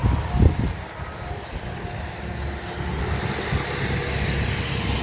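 A Graupner F1 radio-controlled model racing boat runs far out on the pond, its motor faint under wind rumbling on the microphone. There are a couple of thumps in the first second.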